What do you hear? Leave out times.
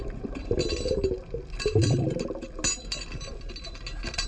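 Underwater sound.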